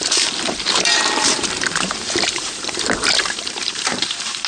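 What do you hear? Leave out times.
Vegetables being stirred with a wooden spatula in a large steaming metal pot: wet sloshing and clicking of the pieces in the liquid.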